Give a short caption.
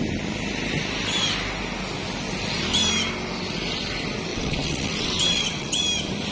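Steady motor-traffic noise from nearby roads.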